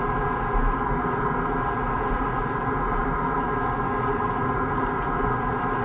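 A steady machine hum holding several fixed tones, with a soft low thump about half a second in.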